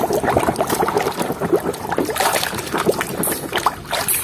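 Water sloshing and splashing in a plastic tub as a hand swishes a plastic toy cow through muddy water to wash it, in quick irregular splashes.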